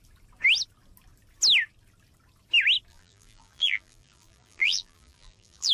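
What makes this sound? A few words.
cardinal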